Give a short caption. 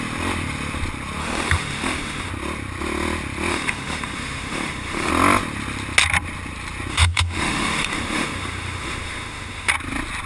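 Dirt bike engine running while riding a rough trail, the throttle rising and falling, with clatter and scraping from the ride.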